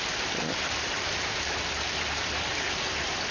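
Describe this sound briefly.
Steady rain, an even hiss with no let-up.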